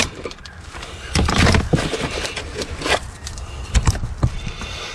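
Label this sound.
power tool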